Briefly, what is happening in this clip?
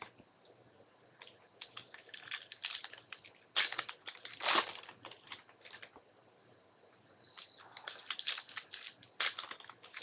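Crinkling and tearing of 2014 Topps Strata football card pack wrappers as packs are opened by hand, with cards rustling, in irregular bursts separated by short quiet gaps.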